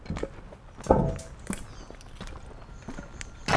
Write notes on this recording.
walk in the opposite direction